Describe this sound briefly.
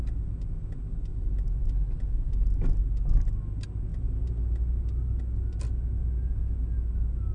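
Low road and engine rumble of a car driving, heard from inside the car through a dashcam.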